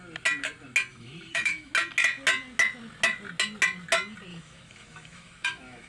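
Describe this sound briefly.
Spinning Beyblade tops clattering in a metal tin.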